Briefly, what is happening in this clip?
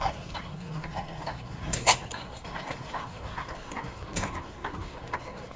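Antique stationary gas engines running.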